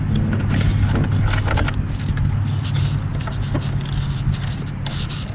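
Small metal clicks and light scraping of a bolt and nut being fitted by hand to a motorcycle's fender-eliminator bracket, over a steady low hum.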